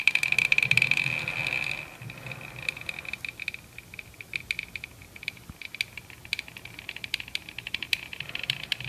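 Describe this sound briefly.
Caulking gun dispensing construction adhesive onto foam board: scattered faint clicks and rattles from the gun's trigger and plunger rod.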